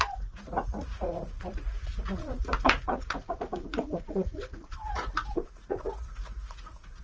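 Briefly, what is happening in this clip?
A flock of domestic hens and roosters clucking softly among themselves as they feed, with a few longer drawn-out calls and scattered sharp ticks of pecking.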